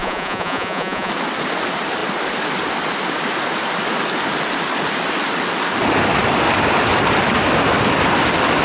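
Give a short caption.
Stream water rushing steadily.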